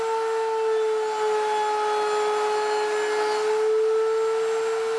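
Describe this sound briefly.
Electric router running at speed beneath a homemade router table, a steady high whine. Several times its pitch dips slightly, with a rasping hiss, as the bit bites into wood fed across the table.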